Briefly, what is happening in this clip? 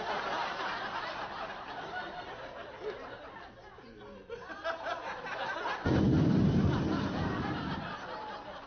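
Comedy club audience laughing and chuckling after a punchline, rising and falling.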